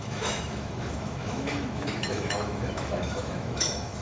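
Light clinks and clicks of a metal spoon and cutlery against dishes over a low restaurant background of faint voices, the sharpest clink just before the end.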